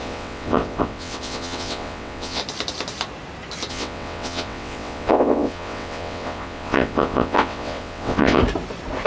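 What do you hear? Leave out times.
Heavy cast-iron parts of an old Record No 5 engineer's vice being handled on a workbench: irregular metal knocks and clanks as the body and sliding jaw are moved and set down.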